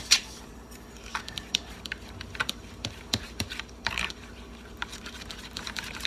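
A plastic spoon stirring a wet glue and shaving-cream slime mixture in a plate, with many irregular light clicks and taps as the spoon knocks against the plate.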